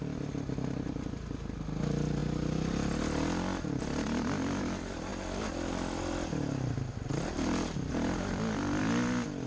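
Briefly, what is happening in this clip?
Honda CRF450X single-cylinder four-stroke dirt bike engine heard from on the bike, repeatedly revving up and easing off as it is ridden along a dirt trail.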